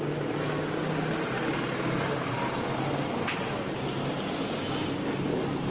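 Steady street traffic noise with vehicle engines running. A short sharp click about three seconds in.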